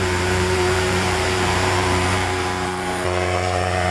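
Thermal fogging machine on a pickup truck running steadily with an even, pitched drone, blowing out white insecticide fog against adult mosquitoes. The drone's pitch shifts slightly a little after three seconds.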